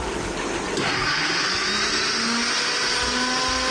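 Electric countertop blender grinding yogurt, fried onions, coconut powder and green chillies with a little water into a wet paste. The motor runs steadily, then gets louder about a second in, with a high whine and a hum that rises slightly in pitch.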